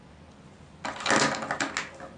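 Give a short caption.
Hard plastic parts of a Soviet safety razor and its plastic case being handled: a few faint clicks.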